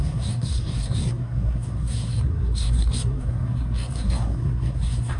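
Vine charcoal drawing on paper in short, quick strokes, with a couple of brief pauses, over a low steady hum.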